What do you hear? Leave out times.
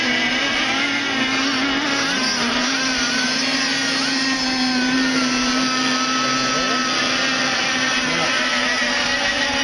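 Several radio-controlled racing boats running flat out together, their motors whining at different pitches that rise and fall as the boats turn and straighten around the course.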